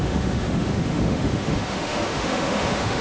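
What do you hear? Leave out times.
Baltic Sea surf breaking continuously on the shore in rough, windy weather, with wind rumbling on the microphone.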